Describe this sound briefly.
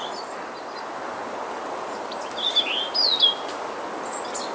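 Small birds chirping and calling in short, scattered high notes over a steady background rush.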